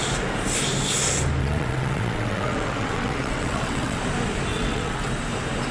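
Close-miked chewing of fried chicken, with a few crackly crunches about half a second in, over a steady low rumble.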